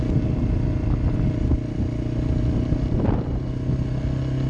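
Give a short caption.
ATV engine running steadily at low road speed, its pitch easing down and back up a little a few times with the throttle.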